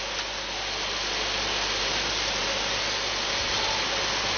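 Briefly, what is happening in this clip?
Shrink-wrap packaging line running: a steady, even machine noise from the overwrapper, shrink tunnel and conveyors.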